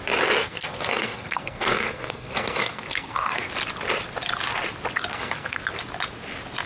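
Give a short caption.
Close-up chewing of crunchy Reese's Peanut Butter Puffs cereal: crisp crunches coming in flurries, with quieter pauses between them.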